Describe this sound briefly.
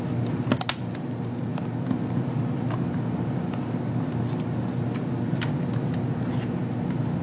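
Sharp, irregular plastic clicks and snaps as a plastic pry pick works along the seam of a Magellan RoadMate 1700 GPS's plastic case, prying at the clips that hold the backplate. Under the clicks runs a steady low hum.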